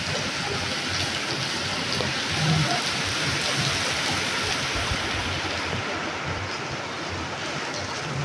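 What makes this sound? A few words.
rain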